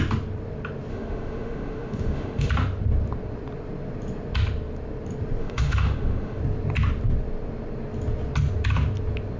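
Computer keyboard typing: scattered single keystrokes every second or two, over a faint steady hum.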